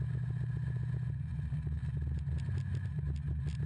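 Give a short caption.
Drag car's engine running steadily under light load while being driven, heard loud inside the stripped cabin as a constant low drone.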